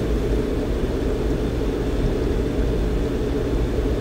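Steady low rumble and hiss of background room noise, unchanging, with no distinct events.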